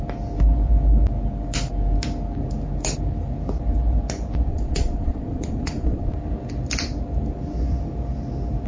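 Snap-fit plastic parts of a Gunpla model kit (HG 1/144 Shin Burning Gundam torso) clicking into place as they are pressed together by hand. About a dozen sharp, irregular clicks, the loudest about one and a half and three seconds in.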